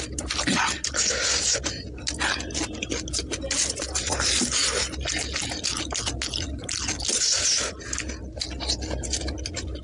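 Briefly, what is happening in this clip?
Close-miked eating of panipuri: the puri shells crunch and are chewed wetly, in dense irregular crackles throughout.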